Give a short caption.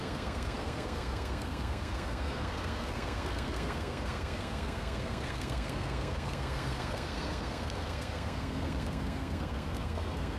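Storm wind and rough surf washing against a rock jetty: a steady, noisy roar with deep wind rumble on the microphone.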